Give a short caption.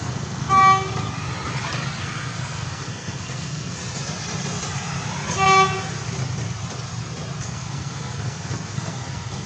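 Steady city road traffic, cars and motorcycles running past.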